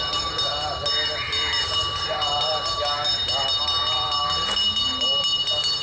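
Group of men chanting Vedic Sanskrit mantras together while walking, over a steady high ringing with a fast, regular ticking.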